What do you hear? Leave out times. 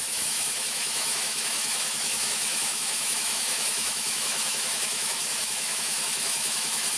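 Sawmill's vertical band saw running steadily, its drive engine humming under a constant high hiss.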